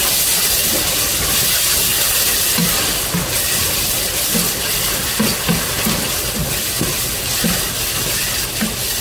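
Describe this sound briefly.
Tomato, onion and berbere base for shiro sizzling in oil in a nonstick pot while being stirred with a wooden spoon.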